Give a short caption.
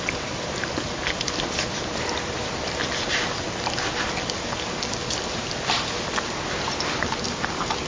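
A dog licking and nibbling a cat's fur: short, wet smacks and clicks that come irregularly, over a steady hiss.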